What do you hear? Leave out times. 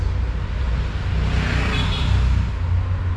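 Steady low outdoor rumble.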